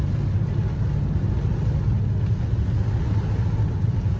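Car cabin noise while driving in heavy rain: a steady low rumble of engine and tyres on the wet road under an even hiss of rain and spray.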